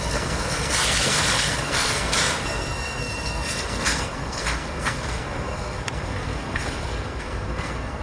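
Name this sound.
freight train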